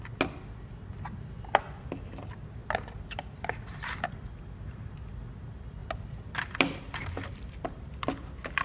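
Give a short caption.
Plastic and cardboard packaging handled and unpacked: scattered sharp clicks and taps.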